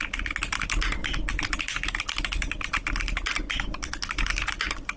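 Fast, continuous typing on a FirstBlood B67 gasket-mount mechanical keyboard with a transparent acrylic case and Kailh Ice Sea Spirit linear switches: a rapid, unbroken run of crisp keystroke clacks, many each second.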